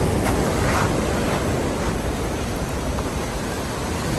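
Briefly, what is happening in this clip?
Sea surf washing onto a beach as a steady rush.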